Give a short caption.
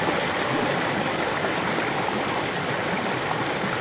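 Steady rushing of running water, like a stream, slowly fading out.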